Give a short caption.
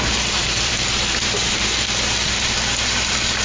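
Chicken pieces frying in oil in a skillet.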